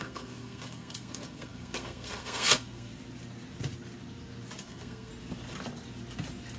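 Paperboard box being handled and its flaps opened: light rustles, scrapes and taps, with one louder brief rustle about two and a half seconds in.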